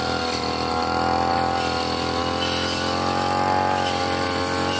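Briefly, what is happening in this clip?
Backpack brush cutter fitted with a circular saw blade, its engine running at working speed while the blade cuts through grass and sapling stems. The engine pitch rises and falls gently and unevenly as the blade takes and sheds load.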